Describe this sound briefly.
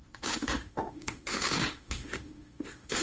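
Small clear plastic zip-lock bag crinkling and rustling as it is handled and pulled open, in irregular crackly bursts.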